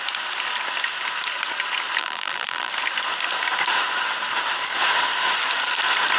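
Rain spattering on the camera, irregular sharp taps of raindrops over a steady hiss of wind and wet road while riding, slowly growing louder.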